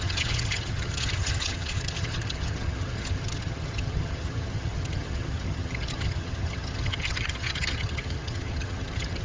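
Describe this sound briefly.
Blizzard wind buffeting the microphone with a steady low rumble.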